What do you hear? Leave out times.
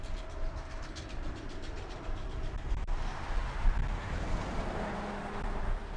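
Wide-body jet airliner's engines at takeoff thrust.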